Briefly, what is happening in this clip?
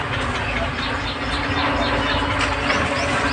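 Small birds chirping: many short, quick, high chirps in a steady run.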